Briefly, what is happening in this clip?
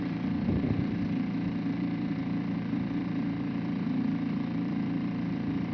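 Suzuki DF 2.5 single-cylinder four-stroke outboard motor running at a steady speed, pushing an inflatable canoe along.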